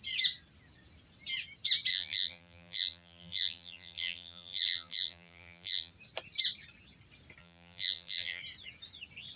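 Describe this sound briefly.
Baya weavers chirping.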